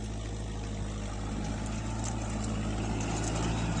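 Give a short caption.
Kubota tractor's diesel engine running steadily under load while pulling a three-bottom reversible mouldboard plough through dry soil.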